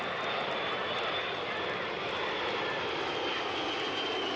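A formation of six Kawasaki C-1 military transports flying over, their twin Pratt & Whitney JT8D turbofans giving a steady, loud jet rush. A high engine whine rides on top and slowly drops in pitch as the formation passes.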